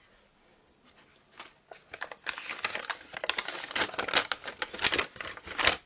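Paper rustling and crinkling as a folded paper instruction manual is unfolded and flattened by hand, starting about one and a half seconds in and lasting about four seconds.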